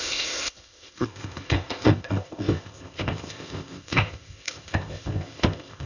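Irregular light clicks, knocks and scrapes of copper pipe and brass fittings being handled, as a copper tub-spout pipe is worked into the fitting of a shower valve. A steady hum cuts off abruptly about half a second in.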